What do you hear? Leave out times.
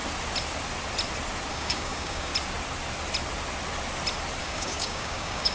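Steady wash of a calm Baltic Sea.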